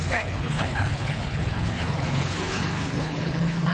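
Engine of a van running close by in street traffic, a steady low drone that rises a little near the end.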